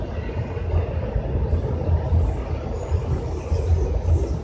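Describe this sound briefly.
Freight train of autorack cars rolling past: a steady rumble of steel wheels on rail.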